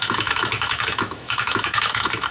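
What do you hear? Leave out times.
Fast typing on a Varmilo VB87M mechanical keyboard with Gateron Clear linear switches: a dense, rapid stream of keystroke clicks.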